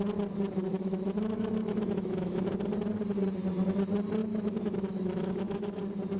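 Traxxas Aton quadcopter's motors and propellers humming steadily in flight, the pitch wavering slightly as the throttle shifts.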